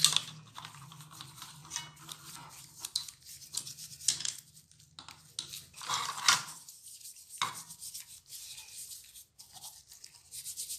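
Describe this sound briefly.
Bristle paint brush scrubbing the metal and plastic parts of a CCTV camera housing in a bowl of soapy water.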